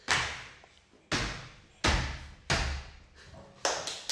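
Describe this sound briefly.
A child frog-jumping on a hard tiled floor.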